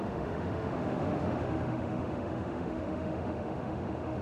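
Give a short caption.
Diesel engine of a small Köf shunting locomotive running steadily as it moves off to draw a steam locomotive out of its shed.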